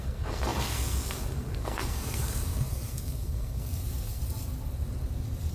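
A few footsteps and crunches on a debris-strewn floor, the sharpest at the start and about one and a half seconds in, followed by a soft rustling hiss, over a steady low rumble.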